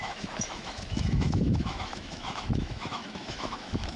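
Hoofbeats of a paint horse jogging under a rider on dirt and grass: a steady run of soft thuds. A low rumble swells briefly about a second in and again near the end.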